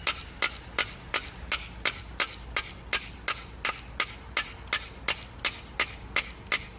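CRANACH multitool's small hammer head striking a steel nail in a wooden stump, about three strikes a second, evenly paced.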